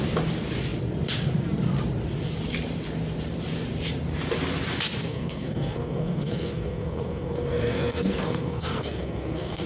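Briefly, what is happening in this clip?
Steady high-pitched drone of an insect chorus, with a few sharp knocks.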